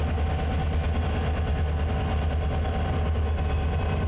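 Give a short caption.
Four diesel locomotives working at the head of a freight train, their engines running with a steady heavy drone and a constant hum.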